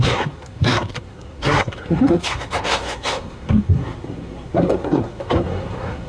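Scattered knocks and clatter of a wooden dresser carcass being handled, with a heavier low thump a little before four seconds in.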